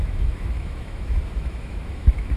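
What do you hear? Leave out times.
Wind on the microphone and water lapping against a kayak's hull.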